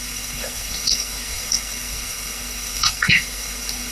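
A few faint computer mouse clicks in near silence, the clearest pair about three seconds in, as slides are duplicated from a right-click menu.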